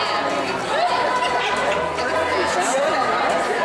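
Crowd chatter: many people in an audience talking at once, overlapping voices with no single speaker standing out.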